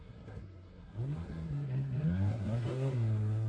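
Off-road vehicle's engine revving hard, its pitch climbing and dipping as it comes on load about half a second in, loudest shortly before the end and then easing back.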